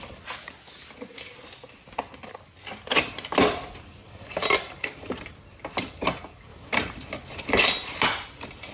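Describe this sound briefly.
Irregular metallic clinks and knocks, a dozen or so.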